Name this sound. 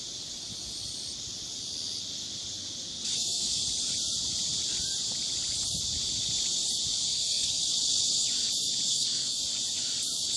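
insects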